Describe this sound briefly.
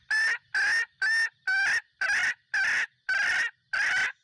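Female junglefowl cackling.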